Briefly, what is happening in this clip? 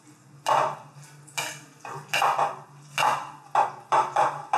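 Metal utensils clinking against a glass mixing bowl while tossing fettuccine with butter: a dozen or so sharp, irregular clinks, each ringing briefly.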